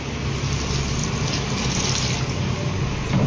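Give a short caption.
Water poured from a plastic bowl onto the dry soil of potted houseplants, splashing and trickling.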